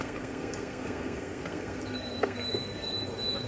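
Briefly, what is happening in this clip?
Meatballs deep-frying in a small saucepan of hot oil, a steady bubbling sizzle.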